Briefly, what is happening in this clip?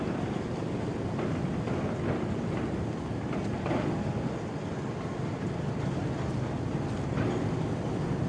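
Steady low mechanical rumble with a rushing wash of noise and no clear pitch, the running of engines.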